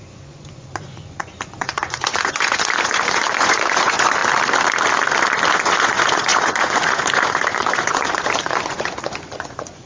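Audience applauding: a few scattered claps about a second in swell into steady, full applause, which dies away near the end.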